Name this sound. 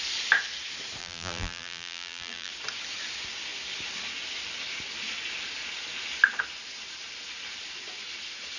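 frying fish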